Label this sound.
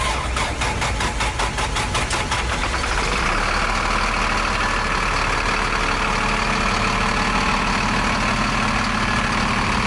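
truck engine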